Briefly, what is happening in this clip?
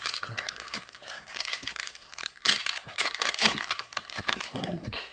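A Pokémon TCG booster pack's foil wrapper being torn open and crinkled by hand.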